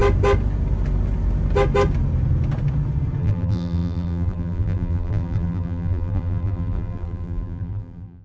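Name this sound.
car horn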